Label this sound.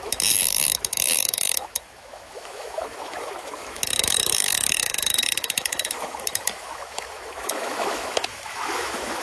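fishing reel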